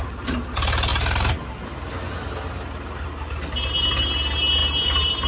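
Diesel tractor engine running close by with a fast, even beat, getting louder and harsher for about a second near the start. Later a steady high-pitched tone sounds for about two seconds.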